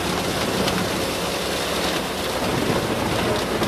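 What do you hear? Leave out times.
Eschlböck Biber 84 wood chipper, driven by a Case Magnum 340 tractor, chipping crane-fed spruce trees: a loud, steady rushing noise of chips blown out of the chute and pattering into a truck container, over the tractor engine working under load.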